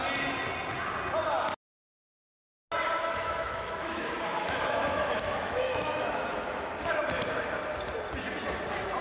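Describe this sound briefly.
Indoor futsal game in a reverberant sports hall: children's voices shouting and calling throughout, with the ball being kicked and bouncing on the hard court floor.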